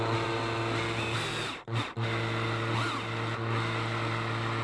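Power drill spinning a plug cutter bit into the foam heel of a running shoe to cut out a core sample, with a steady motor hum. The hum cuts out briefly twice about two seconds in, then runs on steadily.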